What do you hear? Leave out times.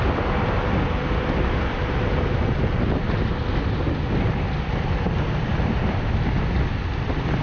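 Bristol 250 Classic motorcycle riding at a steady speed, with wind rushing over the microphone on top of a steady engine hum and tyre noise.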